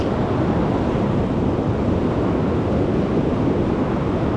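Fast-flowing river rapids: a steady, unbroken rush of water.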